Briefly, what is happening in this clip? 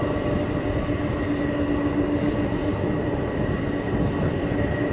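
Boeing 747 Dreamlifter's four turbofan jet engines running on the runway: a steady rush with a held whine.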